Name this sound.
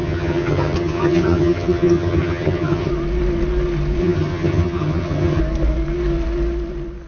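e-bike motor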